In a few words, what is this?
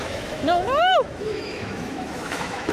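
spectator shout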